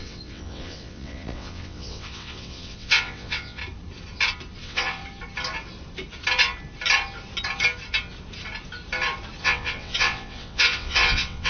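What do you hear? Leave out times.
Irregular metallic clinks and clatters from a front disc-brake caliper and its pads and clips being worked loose and lifted off the rotor.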